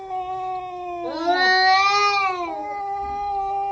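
Two cats yowling at each other in a standoff. One long, low, steady yowl runs throughout, and a second, higher wail swells up and falls away over it in the middle.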